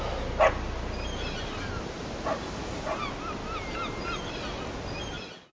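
Seal barking and calling over the steady wash of sea water: one loud short bark about half a second in, a couple of weaker ones, then a run of quick rising-and-falling yelps, about four a second. The sound cuts off abruptly just before the end.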